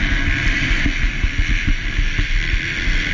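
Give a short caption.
KTM SX 150 two-stroke motocross engine racing hard, revving up and down through the gears with repeated rising sweeps.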